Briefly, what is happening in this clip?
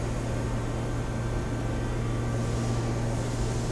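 Steady machine-shop hum: a low electrical drone with a steady mid-pitched tone over a haze of fan-like noise.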